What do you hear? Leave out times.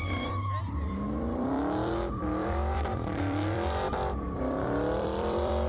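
Pickup truck doing a burnout and donuts.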